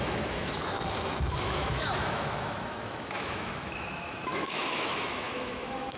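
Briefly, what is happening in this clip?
Badminton rally in a large echoing sports hall.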